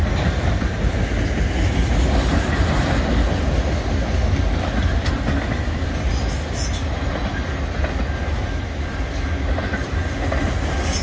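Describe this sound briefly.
Freight train of auto rack cars rolling steadily past, with the rumble of steel wheels on rail and wheels clacking over the rail joints. A faint high wheel squeal runs beneath it.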